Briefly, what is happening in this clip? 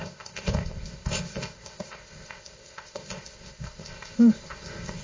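Small clicks, taps and rubbing from hands and tools working on an open automatic watch movement in its case, scattered and irregular.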